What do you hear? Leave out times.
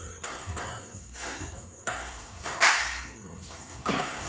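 A table tennis ball being hit back and forth in rallies: short sharp clicks of the ball off the paddles and bouncing on the table, one after another, with voices in the background.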